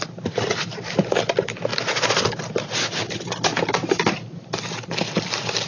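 Packaging being handled as a car stereo head unit in a plastic bag and white foam end caps is lifted out of a cardboard box: irregular rustling, scraping and light taps. The footage is sped up.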